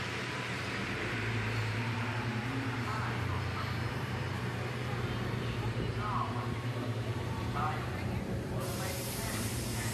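Steady low mechanical hum under an even rush of noise, with faint snatches of people's voices about three, six and seven and a half seconds in.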